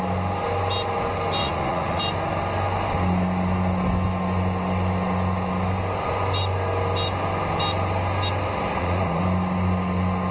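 Kubota combine harvester's diesel engine running hard as the tracked machine strains in deep, sticky mud, its low drone swelling and easing in stretches. Short high beeps sound in small groups about two-thirds of a second apart, once a little over half a second in and again past the middle.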